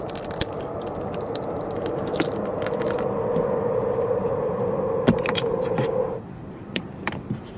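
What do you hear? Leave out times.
Old dash camera and its adhesive mount being removed from a car windshield. A sharp plastic click as the camera unclips.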